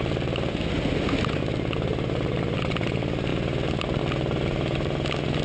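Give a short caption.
Go-kart's small engine running hard on a wet track.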